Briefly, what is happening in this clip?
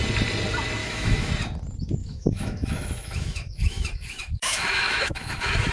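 Cordless drill boring bolt holes through a steel RSJ beam. It runs in spells.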